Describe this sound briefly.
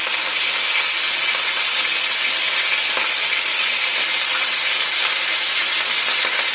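Marinated chicken pieces frying in hot cooking oil in a nonstick wok: a steady sizzling hiss, with a few faint knocks now and then.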